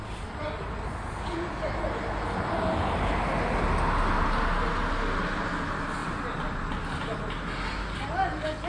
沙湖壢, Baoshan Township - next to the reservoir
Next to the reservoir, The sound of the plane, Traffic sound, The workers are refurbishing the house, Binaural recordings, Sony PCM D100+ Soundman OKM II
Hsinchu County, Taiwan, 15 September 2017